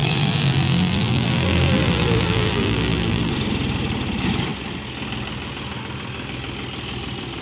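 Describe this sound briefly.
John Deere 5045D tractor's three-cylinder diesel engine running as it pulls a trailer past.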